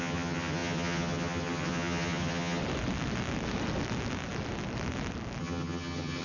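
Car driving along a paved road, heard as a steady low rumble of wind buffeting and road noise on a GoPro action camera's microphone.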